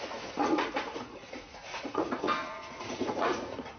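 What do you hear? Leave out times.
Glowing charcoal briquettes tipped out of a metal chimney starter into a steel fire bowl.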